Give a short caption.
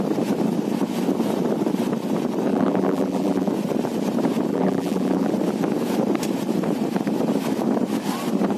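Steady wind rushing over the microphone at the open window of a moving train, over the train's running noise, with no break or change.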